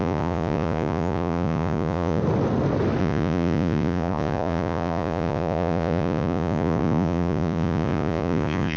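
Gyroplane in cruising flight: its engine and pusher propeller drone steadily.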